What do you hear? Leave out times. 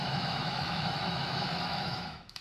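Gas torch fed from an LPG cylinder, burning with a loud, steady rushing noise as it is held into a firebox to light firewood.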